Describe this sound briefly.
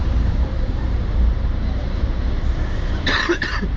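Steady low rumble of wind and street noise on the microphone.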